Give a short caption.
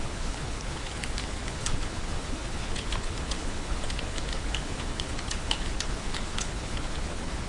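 Typing on a computer keyboard: irregular keystrokes in short runs, over a low steady hum.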